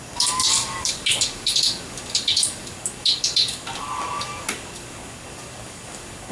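A plastic bottle of cooking oil being handled and its cap twisted open: a rapid run of sharp crackles and clicks lasting about four seconds, with two short squeaks.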